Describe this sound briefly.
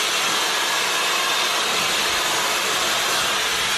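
Dyson Supersonic hair dryer with its comb attachment, running steadily: an even rush of blown air that holds the same level throughout.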